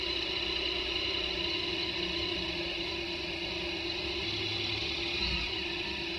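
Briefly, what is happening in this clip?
Motorcycle engine idling steadily while stopped, with cars driving past close in front.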